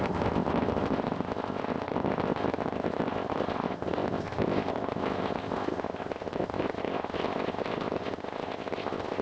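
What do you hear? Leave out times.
Wind rushing over the onboard camera's microphone of a GWS Slow Stick RC airplane in flight, with the steady hum of its brushless direct-drive motor and propeller.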